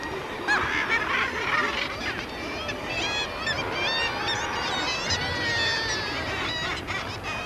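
Many seabirds calling over one another, loud and overlapping, with a run of quick repeated wavering calls through the middle, over a steady wash of background noise.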